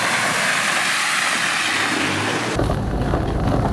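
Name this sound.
car engine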